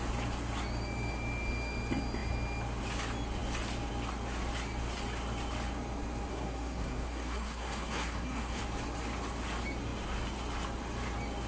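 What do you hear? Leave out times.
Small battery motor of a Cat's Meow cat toy whirring steadily as it drives its wand around under the fabric disc, with brief rustles now and then.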